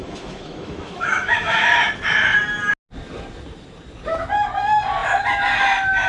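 Rooster crowing twice: one crow about a second in, then a longer crow from about halfway, its drawn-out last note falling slightly.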